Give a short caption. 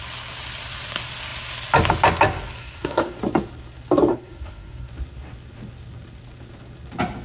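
Chopped kale and cabbage sizzling in oil in a frying pan while stirred with a wooden spatula, with light taps and scrapes of the spatula against the pan.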